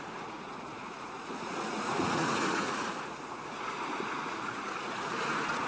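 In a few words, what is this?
ocean waves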